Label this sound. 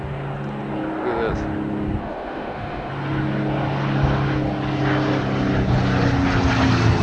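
propeller plane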